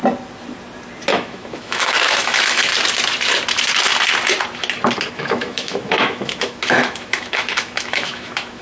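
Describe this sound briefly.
Hands handling a DULTON glass storage canister with a stainless steel push-button lid: scattered sharp clicks and knocks of metal lid and glass.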